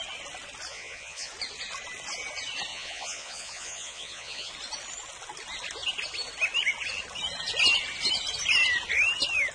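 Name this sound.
water and birds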